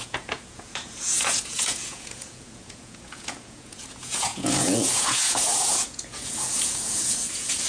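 Plastic cover film of a diamond-painting canvas rustling and crinkling as it is lifted off the sticky canvas and handled, with scattered small clicks and taps, and a louder stretch of rustling about four and a half seconds in.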